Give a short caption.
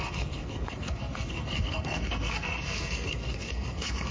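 Long metal rod probing in a water-filled mud crab burrow: steady scraping and rubbing against wet mud.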